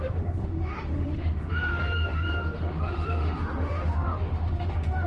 Place du Trocadéro, Paris, France - (360) Children playing and screaming
Recording from a bench in the park - contains mostly children's screams during playtime.
ORTF recording made with Sony D-100
24 September 2018, 13:04